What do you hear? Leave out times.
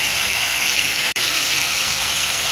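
Onion-and-spice masala sizzling and bubbling in oil in a nonstick pan, with a wooden spatula stirring now and then.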